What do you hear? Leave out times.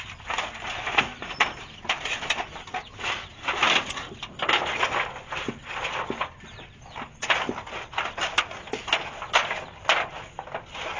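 Scissors cutting through a thin, rusty galvanized iron sheet: a run of irregular snips.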